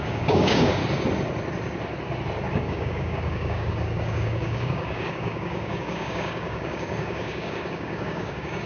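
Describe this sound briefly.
Tipper truck engine running steadily while its raised dump body tips M sand out past the open tailgate.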